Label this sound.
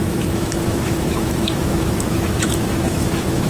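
spoon and bowl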